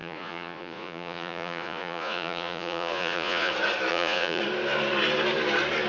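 Grand Prix-class racing hydroplane's engine running at high speed, its pitch wavering slightly as it grows louder while the boat closes in.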